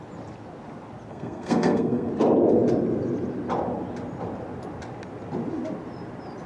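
Diesel locomotive hauling a train of coaches as it approaches. A sudden loud sound comes in about one and a half seconds in and grows louder about two seconds in, then fades away over the next two seconds. Faint bird chirps are heard throughout.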